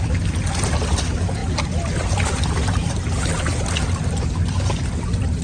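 Seawater lapping and splashing against the shore, many small irregular splashes over a steady low rumble.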